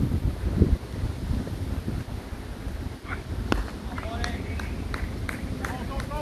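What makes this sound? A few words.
cricket bat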